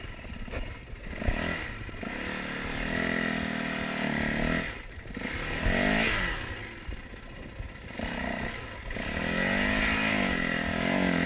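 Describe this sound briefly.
Yamaha WR450F dirt bike's single-cylinder four-stroke engine running as the bike is ridden, the revs rising and falling again and again.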